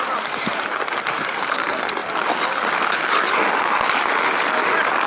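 Ice hockey skate blades scraping over outdoor pond ice as players skate close by. The scraping swells about three seconds in, and just after four seconds come two sharp clacks of sticks and puck.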